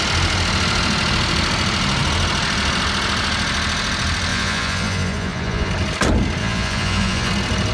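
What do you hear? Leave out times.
Daihatsu Hijet kei truck's engine idling steadily, heard from inside the cab.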